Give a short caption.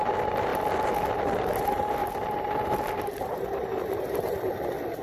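Overvolted Razor E300 electric scooter running at speed: a steady high motor whine over tyre and wind noise.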